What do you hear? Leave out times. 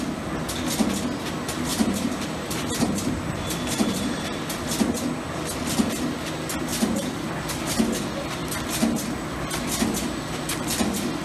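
Dynamic Plus wet wipes packaging machine running.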